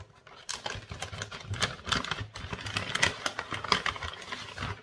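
Dense, irregular crinkling and rustling of the wrapping as a small advent-calendar gift bag is opened and the item inside is unwrapped.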